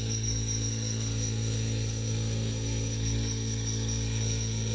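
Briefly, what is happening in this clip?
High-speed NSK Presto air-turbine handpiece whining at a high pitch while its bit stipples a wooden rifle buttstock, the pitch wavering slightly as the bit meets the wood.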